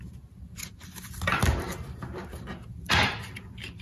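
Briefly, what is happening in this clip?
Tarot deck being hand-shuffled.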